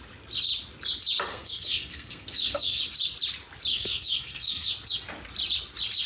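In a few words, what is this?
cricket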